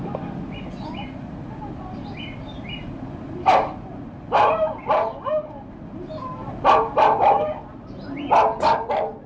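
A dog barking: faint short yaps at first, then loud, sharp barks in quick clusters of two or three from about three and a half seconds in.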